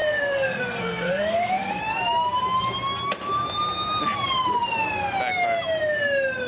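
Siren in a slow wail, its pitch sliding down and back up over about six seconds: it bottoms out half a second in, climbs, falls again, and starts rising once more near the end. Engines rumble underneath.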